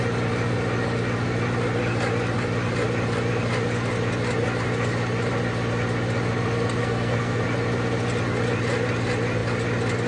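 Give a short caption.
Tractor engine running steadily, driving a hydraulic carrot-topping implement along the beds as it cuts the tops off the carrots. A constant drone that holds the same pitch and level throughout.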